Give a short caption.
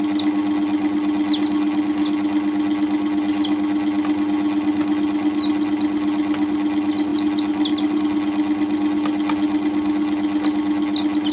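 Baby chicks peeping.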